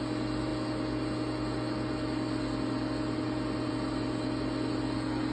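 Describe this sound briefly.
Steady electrical hum and whir of a powered-up 1997 Fadal 15-XT CNC vertical machining centre at its open control cabinet: a low drone with a higher steady tone over a constant hiss.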